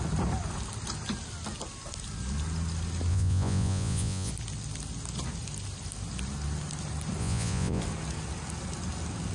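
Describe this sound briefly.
Plow trucks working a snowy lot.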